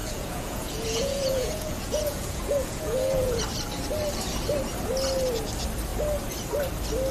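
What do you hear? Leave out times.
Picazuro pigeon singing.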